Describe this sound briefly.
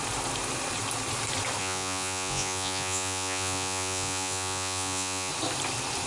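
Hot oil sizzling steadily around pirozhki shallow-frying in a pan, with scattered small pops and crackles.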